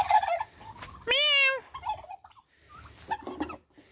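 Domestic turkeys calling: a rough call at the start, then one clear, pitched call lasting about half a second roughly one and a half seconds in, with softer short sounds after.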